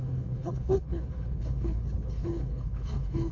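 Inside a car driving on a wet, slushy road: a steady low rumble of engine and tyres, with scattered faint clicks.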